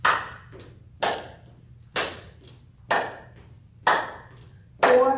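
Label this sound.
exercise taps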